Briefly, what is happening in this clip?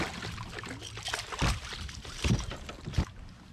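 Irregular knocks, bumps and clatter of handling aboard a fishing kayak.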